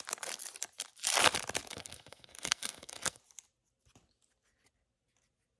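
Trading-card pack wrapper being torn open and crinkled, a run of quick scratchy rasps that stops about halfway through.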